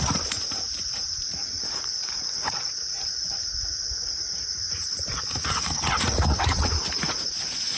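Footsteps and rustling through grass and weeds on a trail, over a steady high insect drone. About five and a half seconds in, a louder patter of paws and rustle as the dog runs up.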